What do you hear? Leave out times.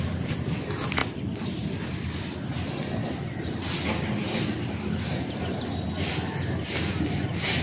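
Outdoor rural ambience.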